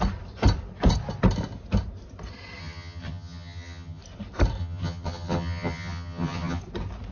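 Hands patting and rubbing wet celery stalks inside a cloth kitchen towel on a wooden counter: irregular knocks of the stalks and hands against the board, with cloth rustling between them.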